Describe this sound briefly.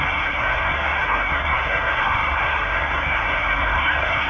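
Steady hiss of a Sony IC voice recorder's EVP recording being played back, with a faint steady whine under it. The sound is thin, with nothing in it above the top of a voice.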